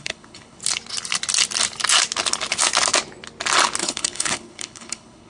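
Foil wrapper of an Upper Deck hockey card pack crinkling and tearing as it is ripped open by hand, in a run of sharp crackles from about half a second in until about four and a half seconds in.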